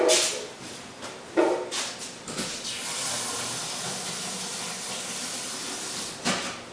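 A few knocks and clatters, then water running steadily from a tap for about four seconds as a container is filled, ending with a knock.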